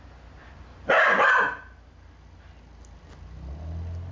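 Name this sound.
dog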